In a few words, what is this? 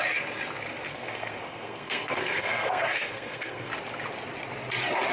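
ladle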